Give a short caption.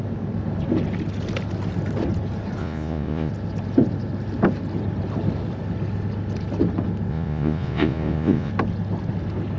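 A small center-console fishing boat on choppy water.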